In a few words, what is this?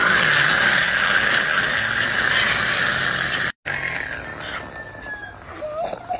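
growling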